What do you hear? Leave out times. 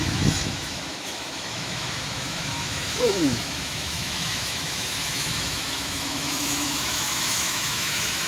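Thunderstorm: rain hissing steadily, with thunder rumbling on and off.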